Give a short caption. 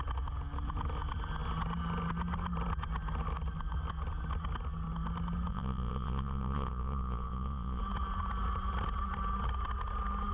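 Racing kart engines at full race pace, the pitch climbing along the straights and dropping back into the corners several times, over a heavy low rumble of wind and vibration on the onboard microphone.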